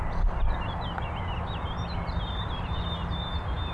Strassengeräusch, Rhein und Vogelstimmen beim Isteiner Klotz